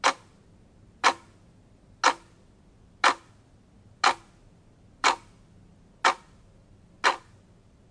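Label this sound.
clock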